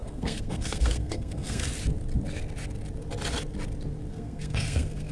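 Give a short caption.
Small spoon stirring and scraping egg fry in a miniature cooking pot: faint, irregular scrapes over a steady low hum.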